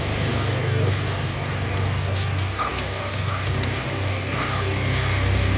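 Steady low rumble, with two faint short chirps in the middle.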